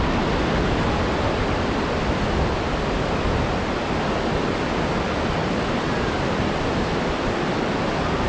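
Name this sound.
rushing water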